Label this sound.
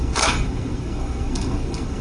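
camera shutter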